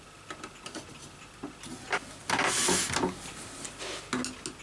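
Screwdriver undoing the screws of the metal plate over a Betamax recorder's tape mechanism: scattered small metal clicks and ticks, with a short louder scrape about two and a half seconds in.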